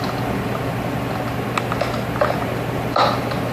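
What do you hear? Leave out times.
Clear plastic blister pack and card of a diecast toy car handled with gloved fingers.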